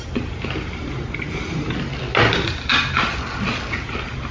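A few faint clicks and taps as a small cardboard box of grape candy is handled, with two sharper clicks about two and a half seconds in.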